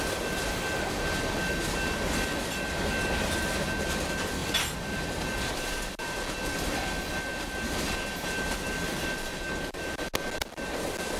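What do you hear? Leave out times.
Freight train of covered hopper cars rolling past, the wheels clacking over the rail joints, with a steady high-pitched whine over the rumble.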